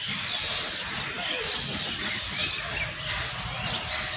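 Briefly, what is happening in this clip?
A stiff stick broom swishing and splashing through shallow cow-dung wash spread on the ground, in irregular sweeping strokes. Birds chirp faintly in the background.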